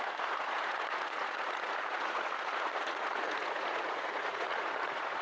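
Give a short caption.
Heavy rain falling on a tent's fabric, heard from inside the tent as a dense, steady hiss.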